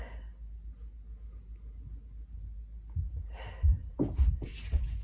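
A person's heavy, breathy exhales during a band-resisted dead bug core exercise on a floor mat: one at the start and another more than three seconds in. A few dull thumps from the body's movement come just after the second exhale.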